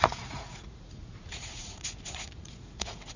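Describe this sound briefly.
Close-miked paper-craft handling: stickers and paper being peeled, rustled and pressed onto a notebook page, with many small scattered taps and clicks of tweezers and stationery.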